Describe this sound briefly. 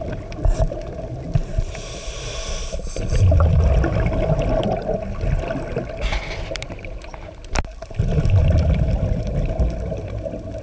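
Scuba diver breathing through a regulator underwater.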